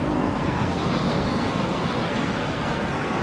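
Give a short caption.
Steady road traffic noise.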